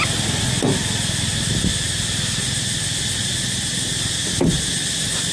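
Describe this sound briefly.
A steady high insect drone with a low rumble beneath it, broken by a few sharp knocks and taps.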